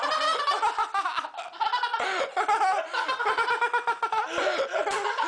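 People laughing hard without a break, several voices overlapping.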